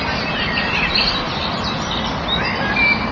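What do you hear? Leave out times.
Steady rush of a waterfall, with small birds chirping and twittering over it in quick short calls throughout.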